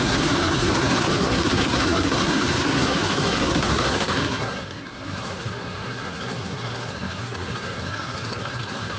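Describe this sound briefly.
Automatic car wash brushes heard from inside the car: spinning cloth strips slapping and scrubbing over the windows and body, with water spray, in a loud, dense noise.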